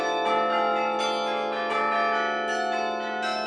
Les Pinces, Pl. de la République, Tourcoing, France - Église St-Christophe - Tourcoing - Carillon
Église St-Christophe - Tourcoing
Carillon
Maitre carillonneur : Mr Michel Goddefroy